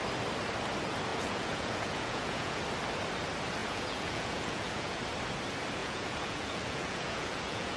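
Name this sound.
water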